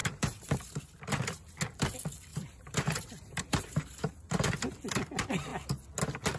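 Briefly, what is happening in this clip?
Two hand-lever steel fighting robots clattering, with a fast, irregular run of metal clanks and knocks as their arms swing and their fists hit the aluminium drink cans mounted as their heads.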